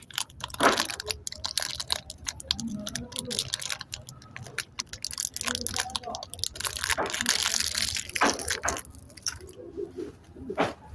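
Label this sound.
candy wrapper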